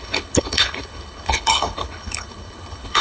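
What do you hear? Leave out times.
Close-miked mouth sounds of a person eating soft sticky rice in durian kolak: scattered small wet smacks and chewing clicks. A few louder sharp clicks.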